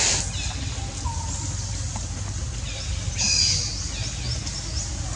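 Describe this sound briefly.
Forest ambience.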